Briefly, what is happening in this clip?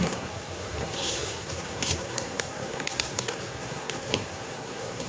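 Clear plastic wrapping crinkling, with small clicks and taps, as a small foil-covered object is handled and unwrapped on a wooden tabletop. A steady hum runs underneath.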